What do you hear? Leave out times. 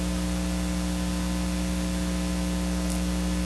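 Steady electrical mains hum with an even hiss.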